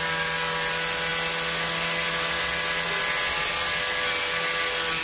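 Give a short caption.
Keyang angle grinder with a diamond blade, run in a 45° chamfering guide, cutting a bevel along a tile edge: a steady high whine with a grinding hiss.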